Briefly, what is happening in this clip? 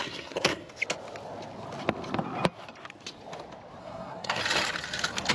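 Pocket bike's small petrol engine being pull-started over and over, the recoil starter cord rasping and rattling with each pull, without the engine settling into a steady run.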